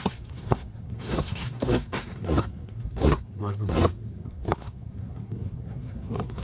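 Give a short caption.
Kitchen knife chopping red onion on a plastic chopping board: a run of short, irregular taps as the blade strikes the board.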